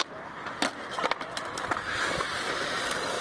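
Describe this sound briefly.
Skateboard wheels rolling on concrete.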